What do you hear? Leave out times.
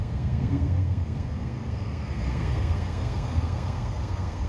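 Class 166 Networker Turbo diesel multiple unit running slowly along the platform, its underfloor diesel engines giving a steady low rumble.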